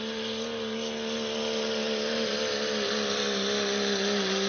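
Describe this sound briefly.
Turbocharged diesel pickup truck engine held at high revs under full load while dragging a weight-transfer sled.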